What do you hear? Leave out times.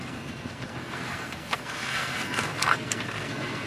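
Muscle car engine idling and being revved, heard from inside the cabin.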